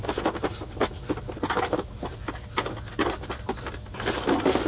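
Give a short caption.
Screwdriver and plastic trim tool prying at the retaining tabs of a Mustang's rigid plastic grille: irregular plastic clicks, snaps and scrapes as the stiff clips are worked loose one by one. A steady low hum runs underneath.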